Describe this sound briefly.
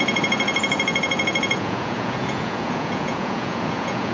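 Pedestrian crossing signal beeping over street traffic.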